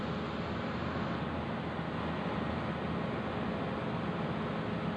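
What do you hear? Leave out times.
Rice milling machines running together: a loud, steady mechanical drone with a constant low hum and an even rushing noise.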